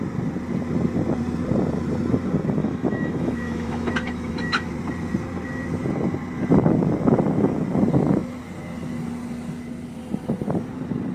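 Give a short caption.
Komatsu PC200 hydraulic excavator's diesel engine running under load as it climbs onto a low-bed truck, with clanks and knocks from its steel tracks on the ramps and deck.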